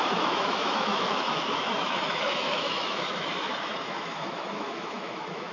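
Tyre and engine noise of a passing vehicle on the road, a steady hiss that slowly fades as it moves away.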